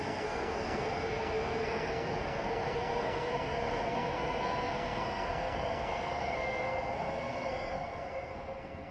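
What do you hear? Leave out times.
W7 series Shinkansen train pulling out of the station.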